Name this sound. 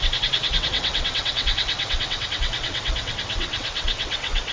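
animal call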